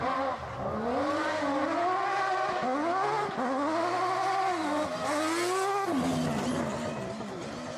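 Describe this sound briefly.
Rally cars at full throttle on a special stage.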